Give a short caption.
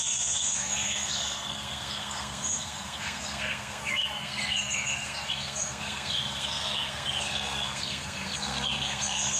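Birds chirping and twittering in many short, quick calls over a steady low mechanical hum.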